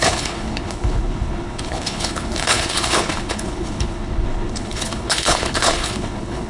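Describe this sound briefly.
Foil trading-card pack wrappers crinkling and tearing.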